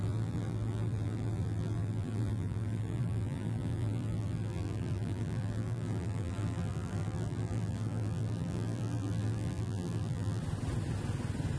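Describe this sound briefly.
Steady low drone of vehicle engines with road and wind noise, heard from a motorcycle riding close beside a slow-moving heavy-haul truck and lowbed trailer.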